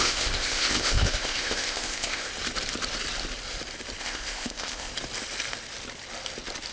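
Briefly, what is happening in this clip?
Commencal Meta V4.2 mountain bike rolling fast over dry fallen leaves on a descent: a continuous crunching and crackling from the tyres, peppered with rattling clicks and with wind rumbling on the microphone.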